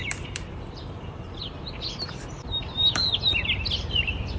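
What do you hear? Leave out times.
Small songbirds chirping and singing.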